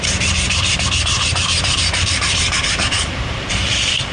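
Garden hose spray nozzle hissing steadily against an outboard motor's lower unit as it is scrubbed clean. The spray cuts out briefly about three seconds in and again near the end.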